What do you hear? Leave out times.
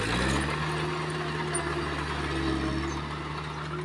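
Komatsu D20P bulldozer's diesel engine working in repeated cycles.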